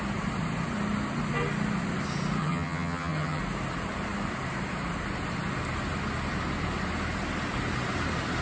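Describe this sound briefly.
Diesel engines of long-distance buses running at low speed as they move through a bus terminal.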